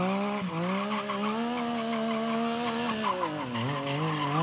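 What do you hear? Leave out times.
Yamaha MT-09's three-cylinder engine revving hard through a burnout and donuts. The revs rise, hold high and drop again many times, over the noise of the rear tyre spinning on the tarmac.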